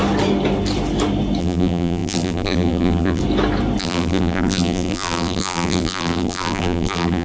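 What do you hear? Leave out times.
Close-up chewing of crisp raw vegetable greens: faint scattered crunches.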